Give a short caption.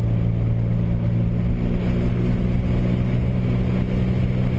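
The air-cooled, rear-mounted flat-six of a 1961 Chevrolet Corvair Rampside running under way, heard from inside the cab.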